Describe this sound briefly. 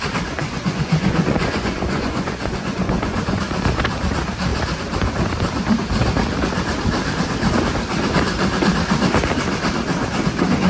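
Train running on the rails behind Lancashire & Yorkshire Railway Class 25 steam locomotive 52044.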